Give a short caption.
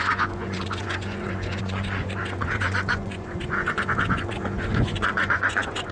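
Domestic ducks quacking in several rapid runs of calls, over a steady low hum.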